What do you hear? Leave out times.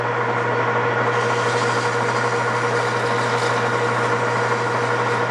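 13x40 metal lathe running with a steady whine and hum while a bevel is machined on the inside edge of a bushing sleeve.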